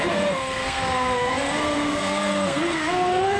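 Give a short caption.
Leopard 4082 2000kv brushless motor driving a Dominator RC boat hull, a whine over a rushing noise, its pitch rising and falling with the throttle.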